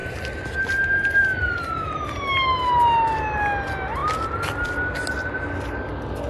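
Emergency vehicle siren on a slow wail. Its pitch rises for about two seconds, falls for nearly three, then jumps up and climbs again, over a steady low rush.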